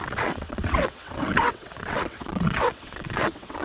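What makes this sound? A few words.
footsteps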